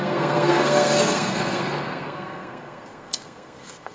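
Closing swell of a film trailer's soundtrack heard over a room's loudspeakers: a rushing noise that builds, peaks about a second in, then fades away over the next two seconds, followed by one short click near the end.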